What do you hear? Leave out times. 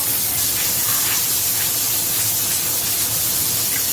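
Beef strips sizzling steadily as they sear in hot oil in a nonstick frying pan.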